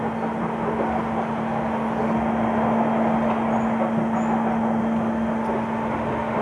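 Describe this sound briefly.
Kawasaki C151 electric metro train heard from inside the carriage while running along the elevated track: a steady rumble of wheels on rail with a constant hum under it.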